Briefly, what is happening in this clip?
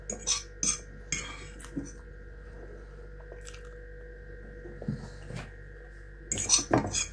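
A metal fork clinking and scraping against a metal frying pan while eating.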